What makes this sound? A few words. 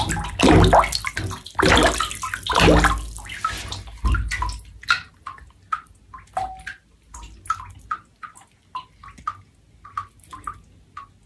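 bathwater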